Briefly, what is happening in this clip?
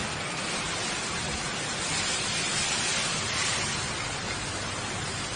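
Fast-flowing floodwater rushing and churning, a steady loud noise that holds evenly throughout.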